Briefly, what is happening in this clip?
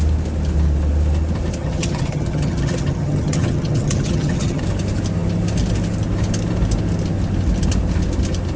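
Range Rover P38 driving over a rough grass field track, heard from inside the cabin.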